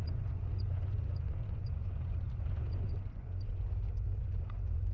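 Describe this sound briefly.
Steady low rumble of an off-road 4x4 driving up a snow-covered road, picked up by a camera mounted outside the vehicle.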